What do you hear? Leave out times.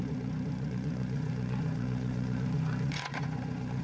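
Yamaha 90 hp four-stroke outboard motor running on its mount on a trailered boat, idling steadily.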